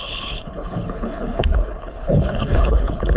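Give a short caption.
Scuba diver breathing through a regulator underwater.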